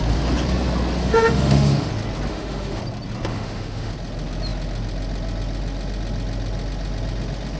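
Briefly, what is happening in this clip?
Toyota Land Cruiser FJ45's engine pulling at low speed while rock crawling, a steady low rumble.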